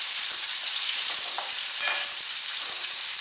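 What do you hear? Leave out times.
Small onions and whole spices (coriander seeds, cumin, chana dal) sizzling in hot oil in a kadai, a steady frying hiss. Now and then a spatula stirs and scrapes against the pan.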